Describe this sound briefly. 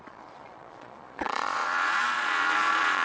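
D-C Tornado Twin 5 cc boxer-twin model-aircraft glow engine being hand-started: four short bursts of firing as the propeller is flicked over.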